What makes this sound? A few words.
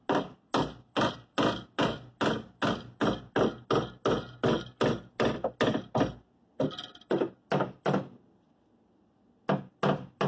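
hammer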